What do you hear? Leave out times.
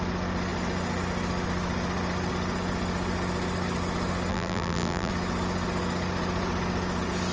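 GO Transit MP40PH-3C diesel locomotive idling: a loud, steady low engine hum with a deeper throb underneath.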